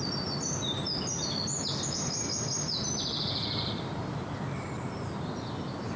Contención Island Day 82 inner west - Walking to the sounds of Contención Island Day 82 Saturday March 27th
The Poplars High Street Graham Park Road Elmfield Approach
Along the ginnel
ivy winds through a wall-top fence
a wren sings
Wall top moss
red brown and green strokes
painted on mortar lime
Pitted surfaces of the wall’s stone
signature
of the mason’s pick